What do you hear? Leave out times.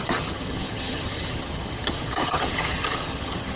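Soft handling clicks and light metallic clinks as a small brass tealight carousel with hanging owl ornaments is lifted and moved.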